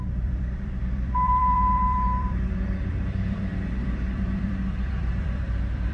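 2008 Jeep Wrangler Unlimited's 3.8-litre V6 idling with a steady low hum, heard from inside the cabin. The instrument cluster's warning chime sounds twice, a short tone at the start and a longer one of about a second shortly after, as the cluster shows its CHANGE OIL reminder that the oil change is due.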